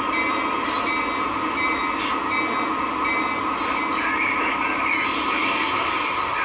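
O-scale model train running: a steady rolling rumble of wheels on track, easing off near the end.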